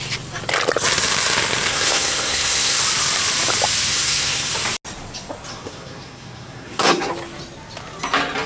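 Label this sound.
rooster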